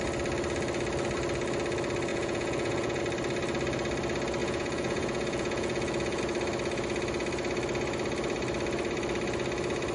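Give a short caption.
Maatri/Lejia multi-head computerized embroidery machine running steadily, its needle heads stitching into a woven mat, with a constant mechanical hum.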